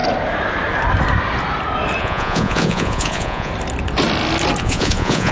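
The central locking on a converted ambulance's body door works: a few clicks about two and a half seconds in, then one loud thunk about four seconds in, the sound of its cheap generic lock solenoids. A quick run of latch clicks and jangling keys follows as the door is opened, over steady background noise.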